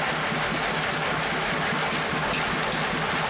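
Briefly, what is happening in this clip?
Sawmill machinery running steadily, a constant loud hum of the saw's drive.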